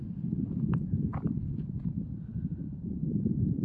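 Footsteps on a dirt trail over a low, rough rumble of wind on the microphone, with a couple of sharper clicks about a second in.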